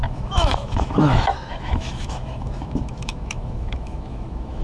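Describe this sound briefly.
Handling knocks and scrapes of a person getting down onto the ground to go under a truck.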